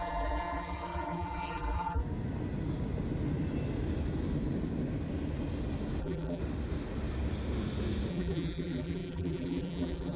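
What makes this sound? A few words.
freight train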